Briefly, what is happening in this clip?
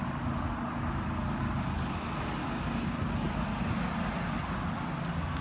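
Horse loping on soft dirt arena footing.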